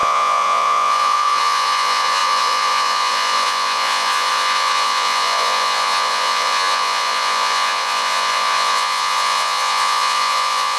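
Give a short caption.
TV-16 benchtop lathe running, its turning tool cutting a small steel blank down to a thin shaft for a screw, with a steady whine over the hiss of the cut.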